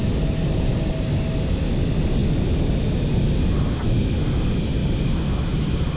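Steady engine and propeller drone of a Kitfox light aircraft heard from inside the cockpit, on final approach to landing.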